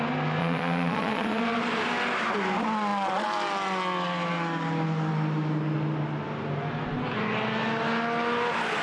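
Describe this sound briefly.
Endurance race cars passing at speed one after another. Each engine note slides up as a car approaches and drops as it goes by, in several passes in a row.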